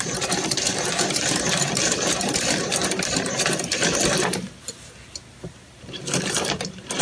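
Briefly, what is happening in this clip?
A homemade single-cylinder air engine being turned over by hand, its crank, piston and valve parts giving a fast mechanical clicking rattle.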